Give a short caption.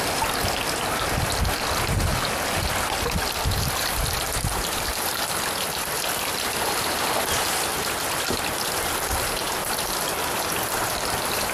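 Light rain pattering faintly, with many small drop ticks over a steady hiss.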